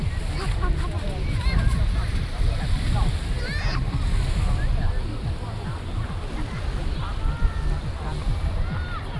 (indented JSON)
{
  "title": "外木山海灘, Anle Dist., Keelung City - At the beach",
  "date": "2016-08-02 15:15:00",
  "description": "At the beach",
  "latitude": "25.17",
  "longitude": "121.71",
  "altitude": "5",
  "timezone": "Asia/Taipei"
}